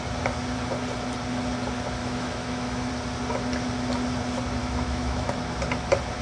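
Steady low hum in the room, with a few light clicks and knocks of metal pipe clamps being handled and adjusted on a glue-up; the loudest click comes just after the start, another near the end.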